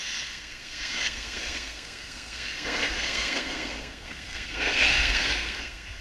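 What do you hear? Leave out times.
Wind rumbling on a helmet-mounted camera's microphone during a downhill ski-slope descent, with several swells of hissing as edges scrape across packed snow in turns.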